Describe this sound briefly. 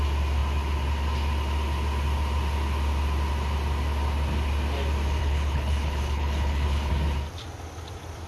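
Metre-gauge passenger train running, heard inside the carriage.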